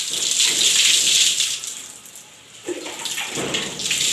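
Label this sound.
water pouring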